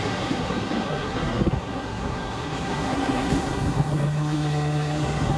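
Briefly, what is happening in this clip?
Downtown street traffic: vehicle engines running and tyres on the road.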